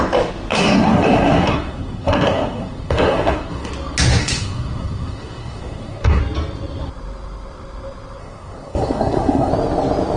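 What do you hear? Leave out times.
Aluminium stovetop moka pot being handled: a string of sharp metal clicks, knocks and clatters as its parts are twisted apart and set down on the counter.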